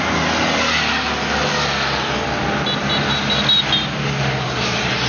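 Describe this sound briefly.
Motorcycle engines running steadily as the bikes ride along a highway, with road noise.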